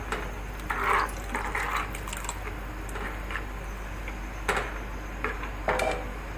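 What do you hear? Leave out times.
Milk being poured into a kadhai of ground rice paste, splashing in uneven bursts, followed later by a few sharp knocks.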